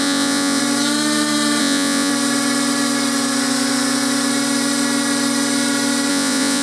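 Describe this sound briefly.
Multirotor drone's electric motors and propellers whining steadily, heard from the drone's own camera, over a constant hiss.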